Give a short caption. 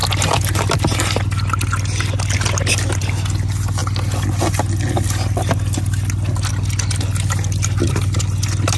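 Two young pigs eating chopped watermelon from a tub of juice and water.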